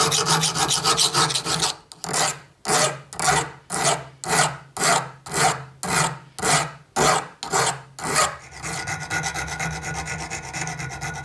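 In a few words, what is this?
file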